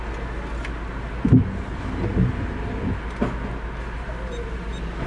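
Car engine idling, heard from inside the cabin as a steady low hum, with a sharp thump about one and a half seconds in and a few softer knocks after it.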